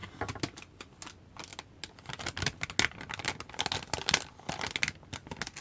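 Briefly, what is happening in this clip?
Crinkling and scratching of a printed cocoa powder packet handled by fingers.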